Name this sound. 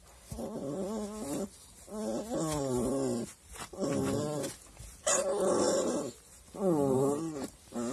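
puppy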